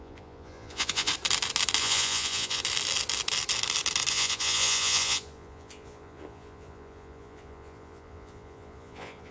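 Wire-feed (MIG) welder laying a weld for about four seconds: a loud, crackling hiss that starts about half a second in and cuts off suddenly. A faint steady hum runs under it throughout.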